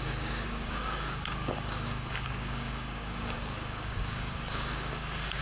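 Steady background hiss with a low hum, picked up by a handheld camera being walked along, with a few sharp clicks, a loud one about a second in and another near the end.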